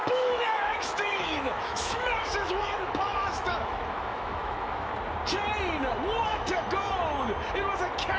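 Football stadium crowd: a dense, steady mass of voices with many individual shouts rising and falling over it, and scattered sharp cries.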